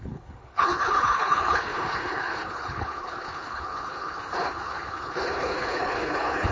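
Electric drive motor and gears of a New Bright radio-controlled Ford Lightning pickup switching on about half a second in and running with a steady whine as the truck pulls away towing a boat trailer.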